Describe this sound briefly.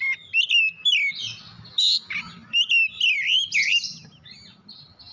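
Oriental magpie-robin singing: phrase after phrase of quick, high whistled notes, each phrase a run of short sliding notes.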